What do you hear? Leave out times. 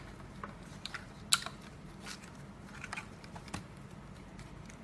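Scattered light clicks and knocks of hands fitting a new battery pack and its plastic bracket into the opened shell of a two-wheel self-balancing scooter (hoverboard).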